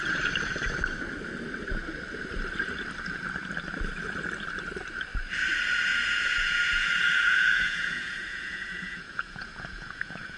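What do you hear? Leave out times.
Scuba diver breathing through a regulator, heard underwater.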